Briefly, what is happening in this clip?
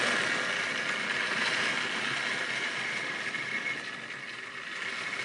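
Model railway locomotive running on track.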